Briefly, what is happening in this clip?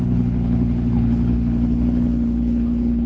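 Audi R8's V10 engine idling steadily at the rear exhaust, a low, even note that holds its pitch, without revving.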